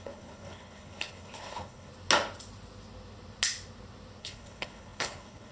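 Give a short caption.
Scattered sharp clicks and taps as a small cardboard pack is handled and set down on a desk.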